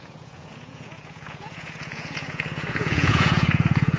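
A motorcycle engine running as the bike approaches and passes close by, its even firing growing steadily louder and loudest near the end.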